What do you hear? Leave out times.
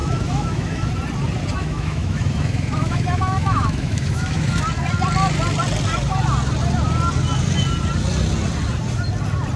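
Busy roadside street ambience: a steady low rumble of motorbike traffic with people talking nearby.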